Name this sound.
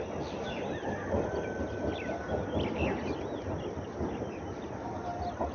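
chicken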